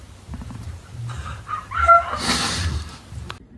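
A cat gives one short cry about one and a half seconds in, followed by a stretch of breathy noise.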